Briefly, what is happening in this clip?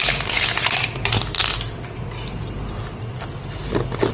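Candy wrappers crinkled and torn open by hand, in short bursts of crackling.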